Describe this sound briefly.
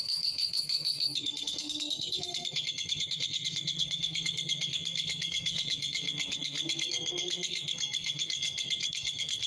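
Lovebird singing one long, unbroken trilling chatter of very fast high-pitched ticks.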